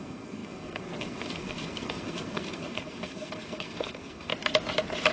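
Wooden stir stick scraping and clicking against the sides of a plastic mixing cup while stirring blue-tinted epoxy. It makes a fast, uneven run of light ticks and scrapes that get sharper and louder near the end.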